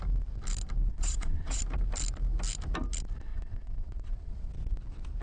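Ratchet with a 10 mm socket on a short extension loosening the bolt on a truck's negative battery terminal, giving a run of short ratcheting bursts about two a second that stop about three seconds in.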